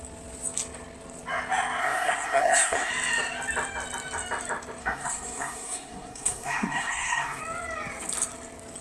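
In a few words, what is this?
rooster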